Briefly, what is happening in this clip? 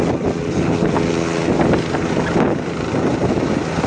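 Helicopter coming in to land on a pier helipad, its rotor heard at a distance under heavy wind noise on the microphone.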